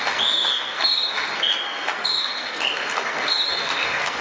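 Audience applauding, with a string of short, high whistle-like tones repeating about twice a second over it.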